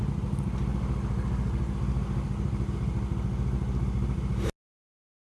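Honda CBF500 parallel-twin motorcycle engine idling steadily while stopped in traffic. It cuts off abruptly to silence about four and a half seconds in.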